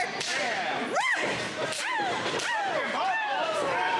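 A sharp open-hand chop slapping a wrestler's bare chest in the ring, followed by spectators shouting in long rising and falling yells.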